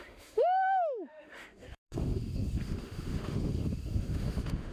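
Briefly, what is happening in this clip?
Mountain-bike crash into a dirt bank: scattered knocks and scuffing.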